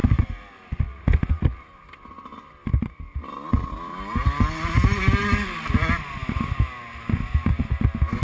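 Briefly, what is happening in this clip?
Dirt bike engine revving hard and easing off again and again, its pitch climbing and dropping with the throttle and gear changes, under heavy wind buffeting and knocks on the mounted microphone.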